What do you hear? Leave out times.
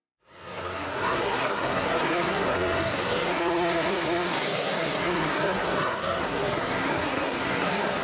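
Liebherr R 944 C tunnel excavator working the rock face: a loud, steady grinding din over a low engine hum.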